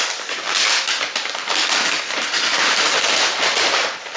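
Packaging rustling and crinkling as it is handled and pulled apart inside a shipping box: a dense, continuous run of crackles and scrapes.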